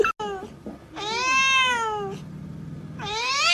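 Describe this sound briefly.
Tabby cat meowing at another cat with two long, drawn-out calls.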